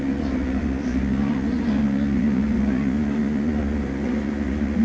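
An engine or motor running steadily at one pitch, with a brief dip in pitch near the end.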